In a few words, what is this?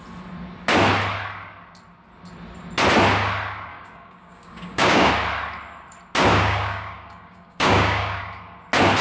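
pistol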